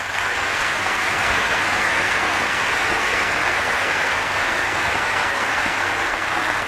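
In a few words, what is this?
applause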